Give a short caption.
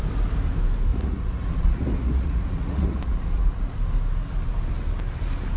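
A vehicle driving, heard from inside the cab: a steady low rumble with wind buffeting the microphone.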